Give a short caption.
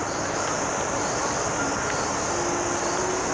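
Steady high-pitched insect chorus of crickets or cicadas, pulsing gently and evenly.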